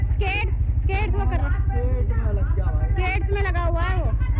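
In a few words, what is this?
motorcycle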